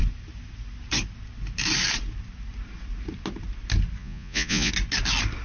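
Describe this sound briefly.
Hands peeling the sticker seal off a plastic LOL Surprise ball and opening it: scattered sharp clicks and tearing.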